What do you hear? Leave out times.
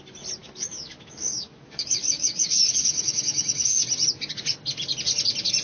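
A male olive-backed sunbird (sogon) singing in long, rapid bursts of high, thin chirps and trills, with short pauses between the bursts.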